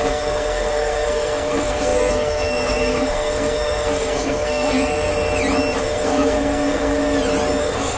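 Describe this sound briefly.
Alfawise U10 3D printer printing: its stepper motors give short whining tones that start, stop and change pitch with each move of the print head, over the steady hum of its cooling fans.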